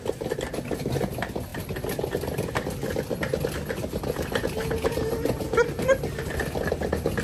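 Hard-shell suitcase's wheels rolling over brick paving, a steady fast rattle from the pavers' joints, with two louder knocks about six seconds in.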